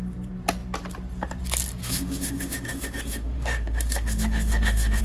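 Repeated hand scraping and rasping with sharp clicks, from food being prepared by hand, over a low steady hum that grows louder about halfway through.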